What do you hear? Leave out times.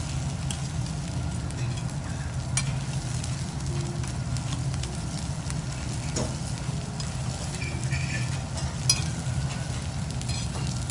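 Wagyu beef blocks sizzling steadily on a hot steel teppanyaki griddle, with scattered light clicks of the knife and carving fork against the plate as the meat is sliced. A steady low hum runs beneath.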